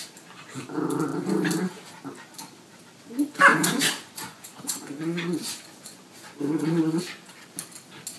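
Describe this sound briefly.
Schnauzer growling in repeated long, low bouts while guarding a dog bed from another schnauzer that is trying to lie on it.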